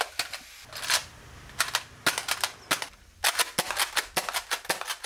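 Toy foam-dart blasters firing: a string of sharp snapping shots in quick runs, with two short pauses in the first half and a dense rapid burst in the second half.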